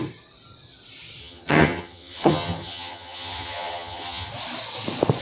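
Chalkboard duster wiping chalk off a blackboard: a steady scratchy rubbing that swells and fades with the strokes. It starts about two seconds in, just after a sharp knock and a click.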